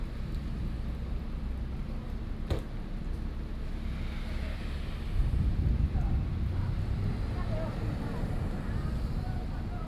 Keelung, Taiwan - Thunderstorms and Traffic Sound
Thunderstorms, Traffic Sound
Keelung City, Taiwan